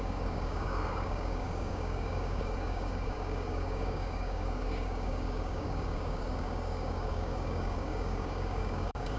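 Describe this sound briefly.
BMW R1250 GS Adventure's boxer-twin engine running steadily while the motorcycle cruises, a continuous low rumble mixed with wind and road noise at the rider's position.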